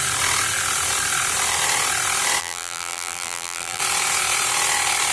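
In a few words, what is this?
jigsaw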